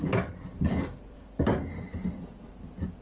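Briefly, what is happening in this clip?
A nylon slotted spatula scrapes the bottom of a frying pan in short strokes, working loose stuck-on browned food.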